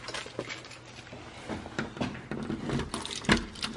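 Scattered clicks and knocks of keys and a door's deadbolt being handled as a door is unlocked, the loudest click near the end.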